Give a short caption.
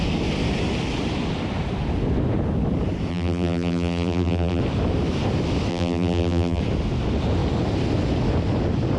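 Strong wind buffeting the microphone, a steady low rumble, over waves breaking and washing up the beach. A higher hiss of surf wash swells and fades several times.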